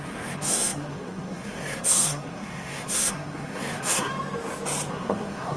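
Short hissing puffs of air as a rubber squeeze bulb pumps air through a clear-tank e-cigarette atomizer, five puffs at roughly one a second, drawing vapour from the coil. A single click comes near the end.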